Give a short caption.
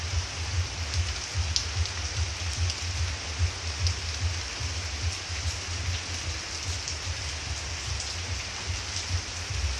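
Steady rain falling: an even hiss with occasional sharper drop ticks, over a low rumble that keeps rising and falling.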